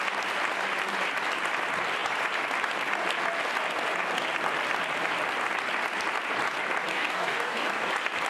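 Audience applauding: steady, dense hand-clapping that holds at an even level throughout.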